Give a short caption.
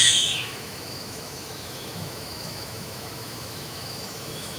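Insects buzzing in a steady, high pulsing drone.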